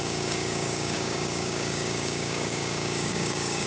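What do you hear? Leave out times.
Small electric air compressor running steadily with a hum, supplying compressed air to a model steam engine.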